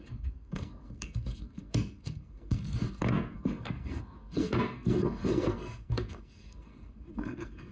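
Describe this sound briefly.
Thin wooden puzzle pieces of a tank model being pressed and slid into each other's slots by hand: irregular clicks, taps and short scrapes of wood on wood, with a few sharper snaps as pieces seat.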